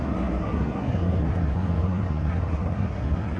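Inside an MTR M-train electric multiple-unit car running through the tunnel: a steady rumble of wheels on rail with a low hum under it.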